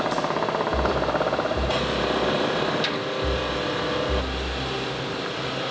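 Factory machinery running with a steady hum and a fast pulsing rattle through the first half. A sharp click comes about halfway through.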